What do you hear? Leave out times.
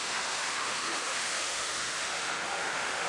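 High-pressure water jet from a robotic wash monitor blasting mud off a bulldozer's tracks, a loud steady hiss.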